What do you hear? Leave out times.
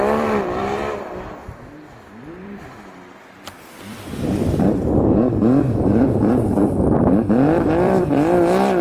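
Snowmobile engine revving hard in deep powder, its pitch rising and falling again and again as the throttle is worked.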